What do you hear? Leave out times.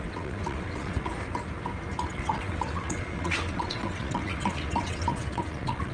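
Antifreeze being poured from a plastic jug into a car radiator's filler neck.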